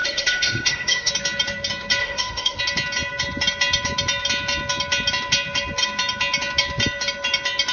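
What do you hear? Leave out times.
Railroad grade-crossing warning bells ringing in rapid, evenly spaced strikes as the crossing activates and the gates lower for an approaching train.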